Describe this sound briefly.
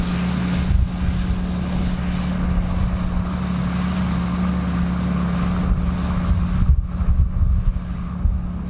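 John Deere 7810 tractor's six-cylinder diesel engine running steadily under load while pulling a spring-tine cultivator.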